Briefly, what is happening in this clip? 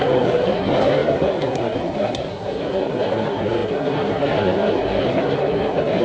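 Wind rushing over the microphone of a camera on a moving road bicycle, a steady noise mixed with tyre sound on tarmac.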